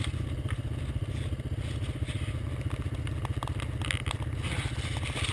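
ATV engine idling with a steady, even pulse. Scattered clicks and scrapes come through about two-thirds of the way in.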